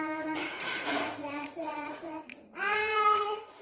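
A child singing in a high voice, a few drawn-out notes with a short break near the three-second mark.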